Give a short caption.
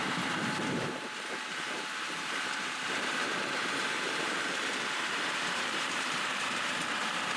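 John Deere 5055D tractor's diesel engine running steadily as it pulls a John Deere 348 small square baler, the baler's pickup and plunger working through windrowed timothy hay.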